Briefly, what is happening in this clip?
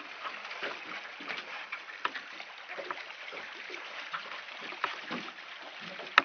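Small waves slapping and splashing against the hull of a small boat, an irregular run of short splashes and knocks.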